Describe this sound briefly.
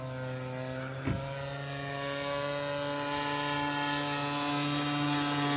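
RC model airplane's motor and propeller running steadily in flight. Its pitch and loudness swell and fade as it makes repeated passes.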